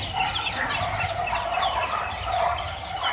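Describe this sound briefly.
A dense chorus of many birds chirping and calling at once, without a break, over a steady low rumble.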